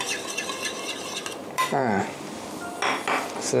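A metal spoon clinking and scraping rapidly against a dish for about the first two seconds as salad dressing is spooned out. A short spoken 'ah' follows.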